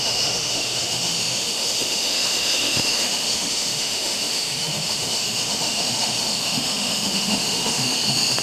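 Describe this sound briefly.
Mainline OO gauge J72 0-6-0T model tank locomotive running on the layout: its small electric motor and wheels make a steady, high-pitched buzzing whine.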